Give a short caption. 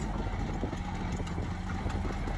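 Komatsu D60P crawler bulldozer's diesel engine working hard as it pushes soil.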